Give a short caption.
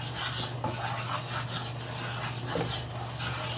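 Wooden spatula stirring and scraping caramel sauce in a non-stick frying pan, in irregular strokes, over a steady low hum.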